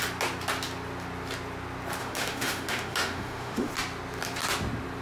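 A tarot deck being shuffled by hand: an irregular run of light card flicks and slaps, a few of them sharper than the rest.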